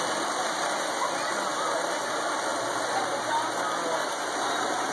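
Model trains running on the layout's track: a steady rolling whir with no breaks, with faint voices underneath.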